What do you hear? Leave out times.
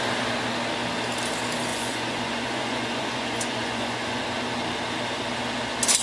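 Steady kitchen fan hum, with frozen peas tipped into a pot of potatoes and broth.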